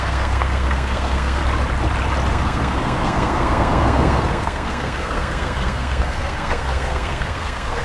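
Steady outdoor ambience: an even rushing noise with a low rumble that thins out about halfway through.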